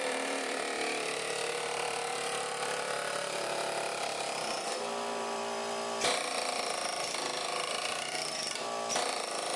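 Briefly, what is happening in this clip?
Pneumatic air hammer with a flat chisel bit running in long stretches, a fast buzzing hammering as the blade scrapes old floor covering and glue off steel stair treads. A handful of sharp clacks stand out along the way.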